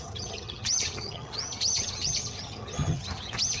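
Small songbirds chirping in the trees: short, high, arched calls repeated in quick runs of two or three.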